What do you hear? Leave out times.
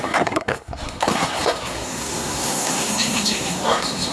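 A house door being opened.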